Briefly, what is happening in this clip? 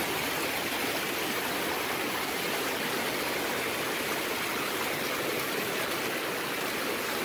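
Heavy hail and rain pelting pavement and parked cars, a dense steady hiss with no single hits standing out.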